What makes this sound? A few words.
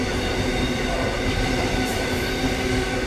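freight train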